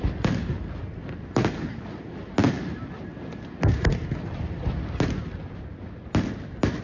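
Aerial firework shells bursting in a display: seven sharp booms, roughly one a second, with lighter pops between them.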